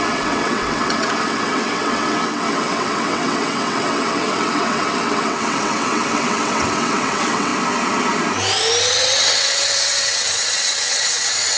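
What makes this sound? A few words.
miter saw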